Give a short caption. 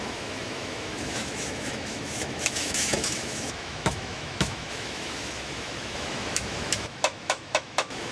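River water rushing over rocks in rapids, a steady wash of noise.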